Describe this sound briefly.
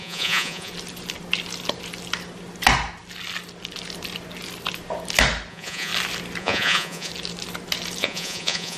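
Handfuls of wet minced meat slapped hard down into a stainless steel pot.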